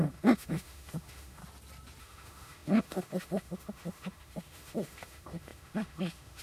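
Puppies making short, rapid little calls while they mouth and tug at a towel in play. The calls come in quick runs: a loud few near the start, then a longer run about two and a half seconds in.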